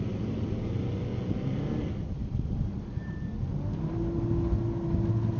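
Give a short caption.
A boat's motor running steadily at low speed.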